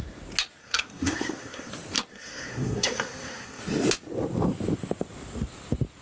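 Steel hand tools on the nuts of a locomotive steam chest cover: a few sharp metal clicks and clinks as the torque wrench and socket are handled, then a quick run of ratchet clicks near the end.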